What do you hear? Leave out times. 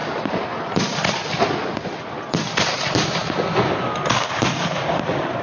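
A fireworks display of aerial shells bursting overhead.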